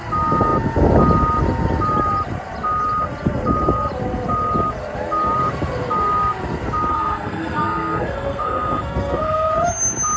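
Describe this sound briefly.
Hyundai HL955 wheel loader running and working.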